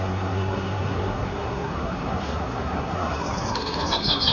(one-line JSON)
{"title": "The Oredezh river, Siversky, Leningrad oblast, RU - birds singing by the river bank", "date": "2020-05-11 15:20:00", "description": "The Oredezh river, just sunny day\nZoom H1n", "latitude": "59.35", "longitude": "30.07", "altitude": "91", "timezone": "Europe/Moscow"}